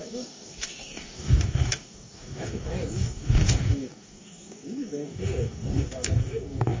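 Low, indistinct talking, under intermittent low rumbling bursts, with a few sharp clicks.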